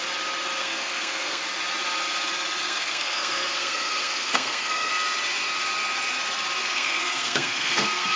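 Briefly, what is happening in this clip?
Roomba robot vacuum running steadily on pool-table felt, a continuous motor-and-brush whir with a steady whine. A few short, sharp clicks are scattered through it.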